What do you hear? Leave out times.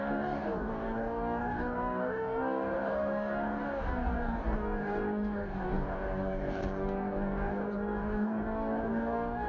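Ferrari F430 GT3's V8 racing engine heard from inside the cockpit under hard acceleration.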